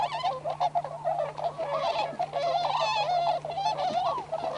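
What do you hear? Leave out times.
A flock of tundra swans, mostly of the Bewick's subspecies, calling together: many overlapping calls with no break.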